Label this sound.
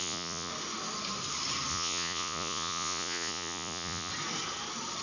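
slot car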